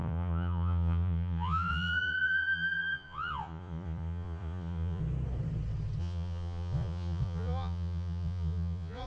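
Low, steady rumble of a car driving. About one and a half seconds in, a high-pitched wail rises and holds for about a second and a half, then breaks off in a short rising-and-falling sweep. The rumble dies away near the end.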